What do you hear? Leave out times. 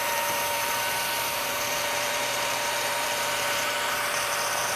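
Lamello biscuit joiner running, a steady motor whine over a hiss, cutting size 0 biscuit slots in the mitered ends of pine boards.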